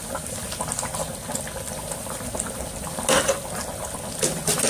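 Thick dal-and-goat-intestine curry simmering gently in a steel pot, with small bubbles popping softly. A few sharper clicks come in the second half.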